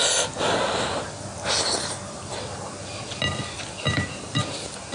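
Close-miked eating sounds as a man eats rice with fish curry by hand: a sniff through the nose just after the start, a softer breath around two seconds in, then a few sharp clicks of chewing between about three and a half and four and a half seconds in.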